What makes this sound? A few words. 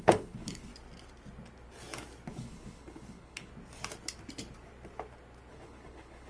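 box cutter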